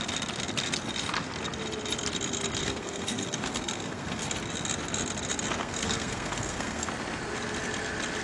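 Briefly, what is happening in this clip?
A loaded folding wagon's wheels rolling over pavement: a steady rumble with frequent small rattles and clicks.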